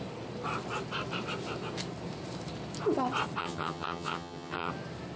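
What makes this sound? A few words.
duck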